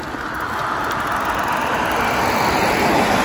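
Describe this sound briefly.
Road traffic beside the path.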